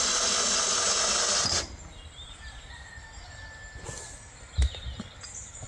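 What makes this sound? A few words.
drill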